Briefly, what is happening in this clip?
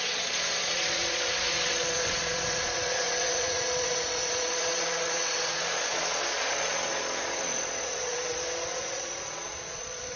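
450-size electric RC helicopter in a Bell 206 JetRanger scale body flying: the steady high whine of its motor and rotor blades.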